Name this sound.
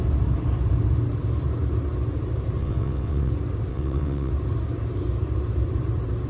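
rumble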